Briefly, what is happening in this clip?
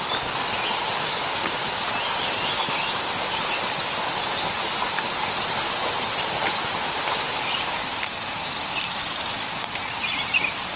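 Water from a garden hose spraying out and falling on cabbage leaves.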